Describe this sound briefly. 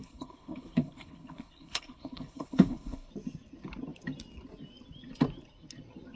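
Water sloshing and splashing, with irregular knocks and clunks scattered through.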